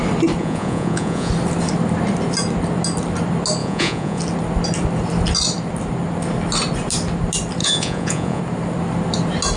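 Cutlery clinking and scraping against dishes while eating instant noodles: a dozen or so irregular, sharp clinks.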